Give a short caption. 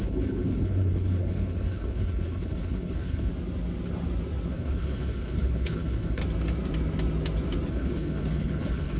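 Cabin noise in a Boeing 737-800 rolling out after landing: a loud, steady rumble of the engines and the wheels on the runway.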